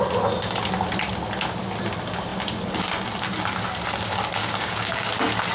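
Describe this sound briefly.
Hot oil sizzling as curry leaves, garlic cloves and chana dal fry in a pan, with many small pops and crackles, while a spatula stirs them.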